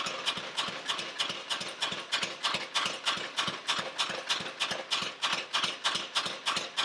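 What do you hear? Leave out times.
Shop-built mechanical power hammer.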